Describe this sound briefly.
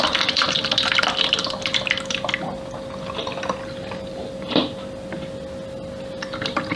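Sato (fermented glutinous rice wine) pouring from a tilted plastic tub into a funnel.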